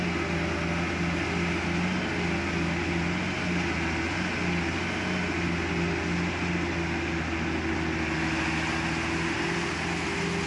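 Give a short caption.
Heavy diesel engines running steadily.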